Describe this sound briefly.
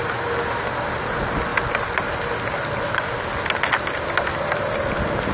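Rain falling steadily in a thunderstorm, with scattered sharp taps of drops striking close to the microphone.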